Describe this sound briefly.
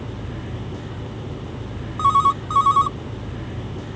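Landline telephone ringing in a double-ring pattern.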